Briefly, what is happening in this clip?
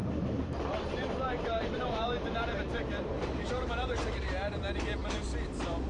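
Sri Lanka Railways S14 diesel multiple unit under way, heard from an open carriage doorway: a steady low rumble with the clickety-clack of wheels over rail joints running on throughout.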